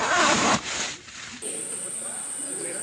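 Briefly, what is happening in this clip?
Steady high-pitched insect drone.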